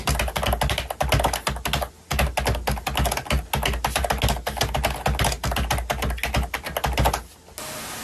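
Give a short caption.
Fast, continuous typing on a low-profile computer keyboard: rapid, irregular key clicks with short pauses.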